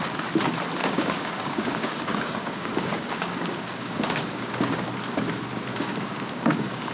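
Footsteps of a hiker crunching irregularly on dry leaves and twigs, over a steady rushing background.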